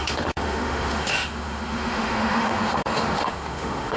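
Light metallic clicks and knocks from a Honda minibike's magneto flywheel being worked by hand onto its crankshaft and key. A few scattered clicks over a steady low hum.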